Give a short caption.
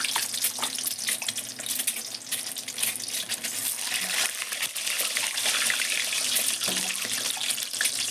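Whole boiled, peeled eggs frying in hot oil.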